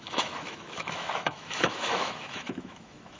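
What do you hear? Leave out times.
Socket ratchet with a 19 mm socket clicking in several short runs while loosening the drain plug of a CVT transmission.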